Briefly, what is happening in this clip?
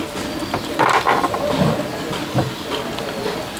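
Boiled peanut shells being snapped open by hand.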